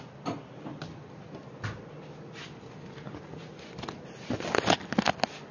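Short scratchy clicks and scrapes, scattered, with a quick run of them about four and a half seconds in.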